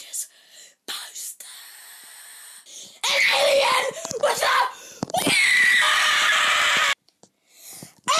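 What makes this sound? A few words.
child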